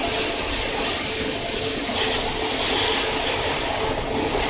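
Water spray hissing onto a red-hot steel ring as it turns in a ring rolling forging machine: a steady rushing hiss over the machine's low hum.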